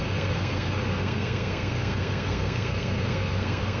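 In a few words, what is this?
hum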